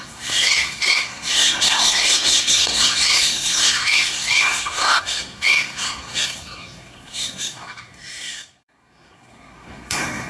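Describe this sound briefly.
Military macaws chattering in a rapid string of high squeals and short squawks that glide up and down in pitch.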